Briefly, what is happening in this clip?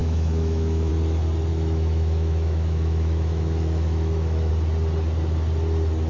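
Cessna 172SP Skyhawk's four-cylinder Lycoming engine and propeller droning loudly and steadily at takeoff power, heard from inside the cabin.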